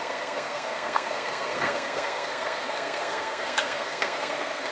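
Minced beef frying in a pan with a steady sizzle, with a couple of faint clicks about halfway through and near the end.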